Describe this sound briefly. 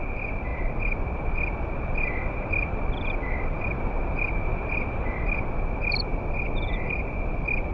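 A continuous shrill insect trill that pulses steadily without a break.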